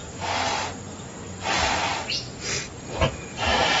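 A person blowing short breathy puffs of air into a newborn piglet's snout, four puffs about a second apart, to revive a piglet born without heartbeat or breathing.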